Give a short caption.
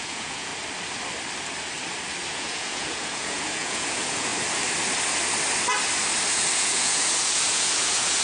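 Cars driving through deep floodwater on a street: a steady rush of water and spray thrown up by the tyres.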